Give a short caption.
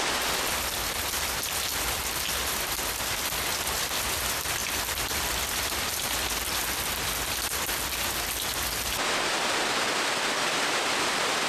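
Steady rushing hiss of flowing glacial meltwater.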